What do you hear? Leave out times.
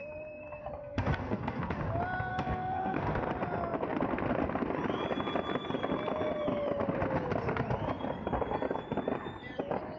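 Aerial fireworks display.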